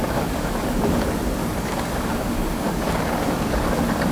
Olafsvik - Wind and Storm in the car
Wind, rain and storm outside the car.